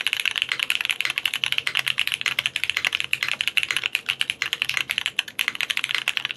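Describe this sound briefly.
Fast, continuous typing on a mechanical keyboard with lubed Cherry MX2A Brown tactile switches in a gasket-mounted, foamless aluminium-plate ORI CLS-3//88: a dense stream of keystroke clacks.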